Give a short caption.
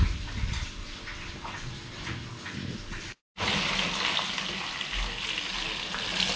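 Bumps and rustling as whole seasoned fish are moved about in a foil tray with tongs.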